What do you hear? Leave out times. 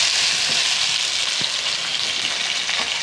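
Sliced tomatoes, onion and garlic sizzling steadily in hot oil in a clay cazuela, with a few light strokes of a spatula stirring them late on.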